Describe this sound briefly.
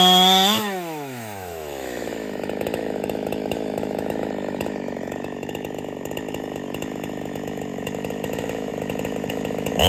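Husqvarna 372 clone two-stroke chainsaw, with C83 chain on an 8-pin sprocket, blipped up and down several times.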